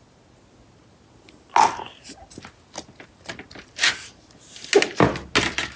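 Slime being kneaded and poked by hand on a metal baking sheet: a sharp click about two seconds in, then scattered sticky squishes, small pops and clicks, louder ones coming close together near the end.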